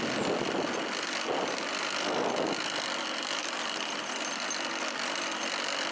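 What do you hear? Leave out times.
Motorcycle engine running on the move over a rough dirt road, with wind buffeting the microphone in irregular gusts.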